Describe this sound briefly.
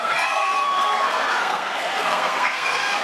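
Crowd of spectators shouting and cheering, many voices overlapping steadily.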